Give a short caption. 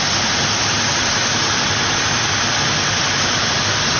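2001 Ford Windstar's V6 engine idling steadily.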